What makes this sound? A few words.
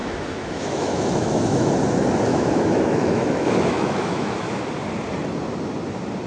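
sea waves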